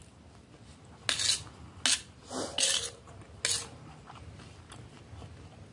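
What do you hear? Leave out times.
Close-miked eating: chewing of rice, beans and fried cassava, with a scattering of sharp, irregular clicks and scrapes as a metal fork meets the metal plate.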